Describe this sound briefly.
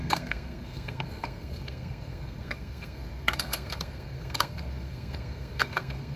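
Scattered metal clicks and taps of a chainsaw combination wrench working the bar nuts on a Stihl MS 170 chainsaw's side cover.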